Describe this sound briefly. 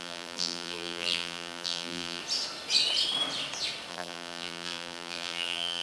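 Small birds chirping repeatedly, short high chirps with a couple of longer sweeping whistles, over a light background hush.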